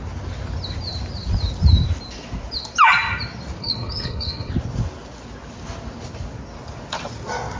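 A small bird chirping in a quick run of short high notes for about four seconds, with one short, loud squeal about two and a half seconds in.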